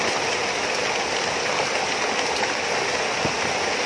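Steady rain falling, with the rush of a shallow, rocky river underneath and a few faint drop ticks.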